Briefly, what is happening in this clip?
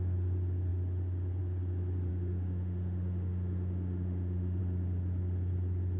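Bombardier DHC-8 Q400 turboprop's six-bladed propellers droning in the cabin during the climb after takeoff: a loud, steady deep hum with a few fainter higher tones above it, swelling slightly now and then.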